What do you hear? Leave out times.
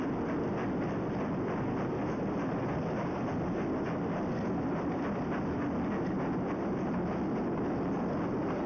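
Steam-hauled passenger train running along the track, heard from an open carriage window: a steady, loud rumble of wheels on rail with air rushing past.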